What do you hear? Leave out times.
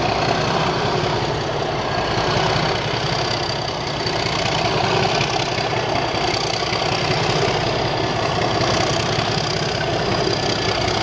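Class 37 diesel locomotive with its English Electric V12 engine running as it approaches and passes, hauling an unpowered Class 357 electric unit.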